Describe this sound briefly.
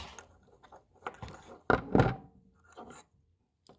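Rustling, scraping and clicking of a car-stereo wiring harness handled close up, as insulated wires and plastic connectors are rubbed and pushed together. Several louder knocks stand out among the quieter rustling.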